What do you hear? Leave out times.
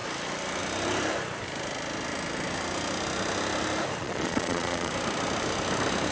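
Motorcycle riding along a highway: a steady rush of wind over the microphone mixed with the running engine and tyre noise.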